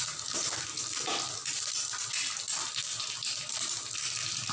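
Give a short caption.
An egg frying in a hot ridged grill pan.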